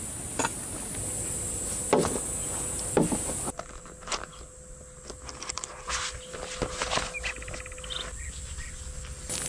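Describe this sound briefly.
A folding table with a metal frame set up with a handful of sharp knocks and clacks, over a steady high buzz of insects.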